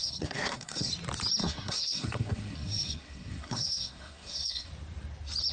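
Phone handled right at the microphone, giving knocks and rubbing. Under it runs a steady low motor drone, and a small bird chirps in short high notes over and over.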